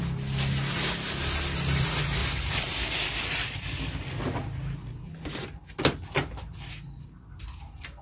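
Cloth rustling close to the microphone over a low hum that fades out, then two sharp knocks about six seconds in.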